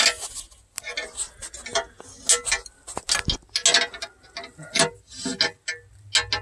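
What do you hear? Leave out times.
Ratchet wrench clicking as the bolts on an excavator final drive's cover plate are backed out. The clicks come in short runs.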